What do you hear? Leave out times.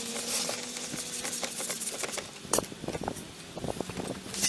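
Cloth rubbing over a cast-iron Dutch oven lid, with several sharp knocks and clinks of the iron lid and its handle as it is lifted and handled.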